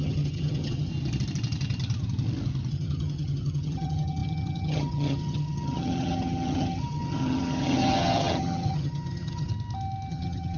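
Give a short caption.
Many motorcycle engines running as a column of bikes pulls away past the camera.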